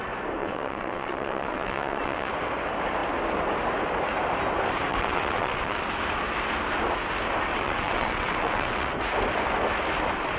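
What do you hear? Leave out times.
Steady rush of wind over the microphone of a camera on a moving Honda PCX scooter, mixed with road noise, at about 60 km/h on a wet road.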